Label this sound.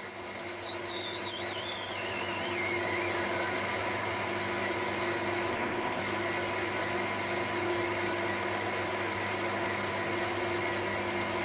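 lathe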